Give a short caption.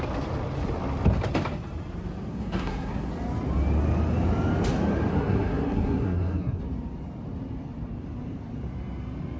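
Natural-gas Peterbilt 320 automated side-loader garbage truck running at the curb while its hydraulic arm works.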